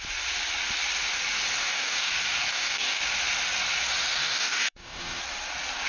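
Chopped tomatoes and onions sizzling in hot sunflower oil in a pan, a steady hiss, with a single sharp click about three seconds in.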